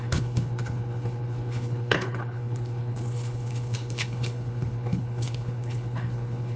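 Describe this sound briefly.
A knife cutting and peeling a sweet persimmon on a wooden cutting board.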